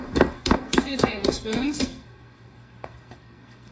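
A measuring spoon knocked repeatedly against the rim of a mixing bowl to shake butter off it: about eight quick, sharp clinks over the first two seconds.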